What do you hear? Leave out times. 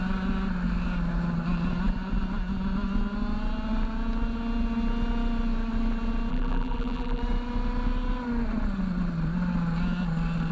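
Onboard sound of a 125cc two-stroke TAG racing kart engine at race pace.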